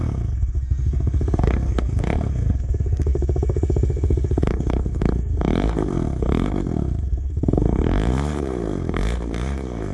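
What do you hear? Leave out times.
Kawasaki Dominar 400's single-cylinder engine idling through a newly fitted aftermarket slip-on muffler.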